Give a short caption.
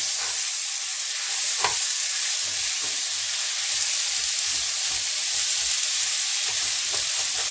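Oyster mushrooms and garlic sizzling in margarine in a frying pan while a wooden spatula stirs them, tapping and scraping against the pan.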